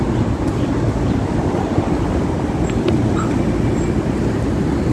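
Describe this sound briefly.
Steady low rumble of city street traffic, with no single event standing out.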